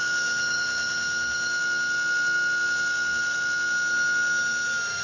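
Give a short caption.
Small coaxial radio-controlled helicopter hovering with its rotor head at slow speed.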